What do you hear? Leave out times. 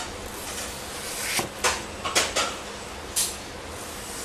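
Knife chopping fresh fruit on a cutting board: about a dozen irregular sharp knocks, with a steady low hum underneath.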